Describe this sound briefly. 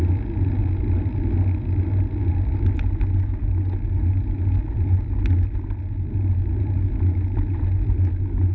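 Steady low rumble of wind and road noise on a camera moving along with the riders, with a few faint clicks.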